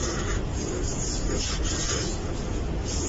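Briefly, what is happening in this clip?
Hands rubbing pre-shave cream into a four-day stubble: faint, repeated hissy rubbing strokes of palms and fingers on the bristly, damp skin.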